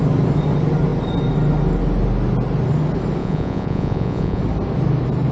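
Steady low hum of street traffic, motor vehicle engines running with no single vehicle standing out.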